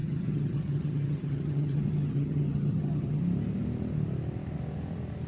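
A motor vehicle engine running close by, a steady low hum that fades slightly near the end.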